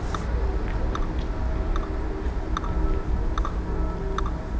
berlin, street crossing, grossbeerenstr - obentrautstr
Berlin, Germany